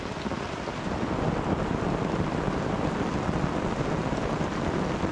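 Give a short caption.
Heavy rain pouring steadily.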